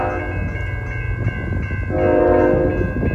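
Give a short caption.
BNSF freight train's diesel locomotives approaching, sounding a multi-note air horn in a series of short and long blasts that grow louder as the train nears, over a steady low engine rumble.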